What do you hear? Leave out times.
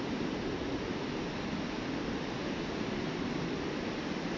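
Ocean surf breaking and washing onto a beach: a steady rush of waves that swells and eases slightly.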